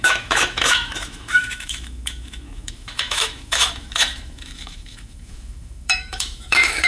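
Parts of a Pyrotronics F3 smoke detector being fitted and screwed back together by gloved hands: scattered clicks and light knocks of the housing pieces, with a few short ringing tones and a closer run of knocks near the end.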